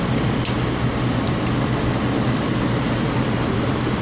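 Small computer-style cooling fans running with a steady, soft airy whir, switched on by the temperature-controlled relays, with one short sharp click about two-thirds of a second in.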